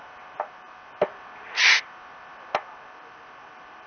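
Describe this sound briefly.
Fingers handling the glass of an LCD TV panel: a few light clicks and taps.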